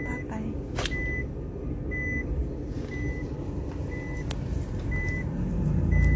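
Reversing warning beeper beeping about once a second, heard inside a van over a low engine rumble that grows louder near the end.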